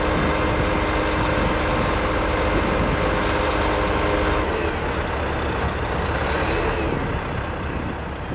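Truck engine running to power the truck-mounted HAMMAR 195 HB sideloader's hydraulics as its lifting arms are stowed. A steady hum from the machinery stops about halfway through, leaving a lower, more uneven engine sound.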